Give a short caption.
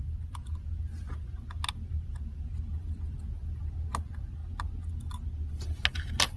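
Sparse light clicks and taps of small metal tools and tiny screws against an opened MacBook Pro's parts, over a steady low hum.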